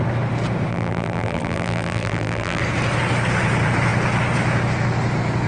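Diesel fire-truck engines idling with a steady low hum, under a rushing hiss that swells from about two and a half seconds in and eases near the end.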